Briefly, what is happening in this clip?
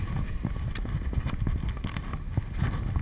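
Wind rushing over the microphone of a helmet-mounted action camera during a downhill ski run, mixed with the hiss and scrape of skis on snow and scattered small knocks.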